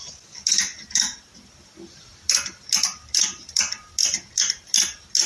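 Micrometer's ratchet stop clicking as its spindle is closed onto a turned steel bar. About ten sharp clicks: two about half a second in, then a run of roughly two a second from near the middle.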